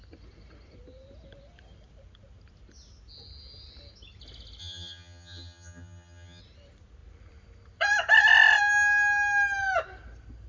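A rooster crowing once, a loud call of about two seconds that holds a steady pitch and drops off sharply at the end, starting about eight seconds in.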